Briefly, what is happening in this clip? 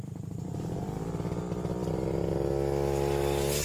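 Backpack brush cutter engine running slowly and quietly.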